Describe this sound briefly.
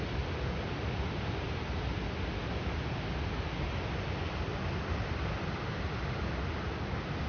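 Steady rushing of water overflowing a full dam's spillway and weir, one even noise with no break, with wind buffeting the microphone and adding a low rumble.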